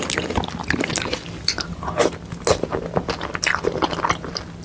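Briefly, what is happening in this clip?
A person chewing chili cheese fries close to the microphone: wet mouth sounds with many short, irregular clicks throughout.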